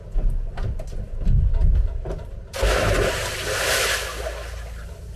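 A few knocks and thuds of footsteps on the houseboat deck, then a person jumping into the lagoon with one loud splash a little over two and a half seconds in, the spray hissing and fading over a second or so.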